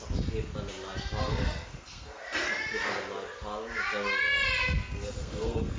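A man speaking, with a higher, wavering bleat-like call from about two to four and a half seconds in.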